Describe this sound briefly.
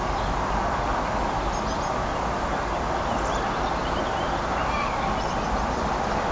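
Outdoor ambience.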